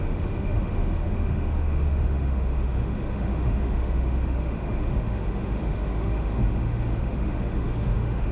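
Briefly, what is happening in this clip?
Car cabin noise while driving on a snow-covered road: a steady low engine and tyre rumble with road noise, the engine note shifting up and down a little.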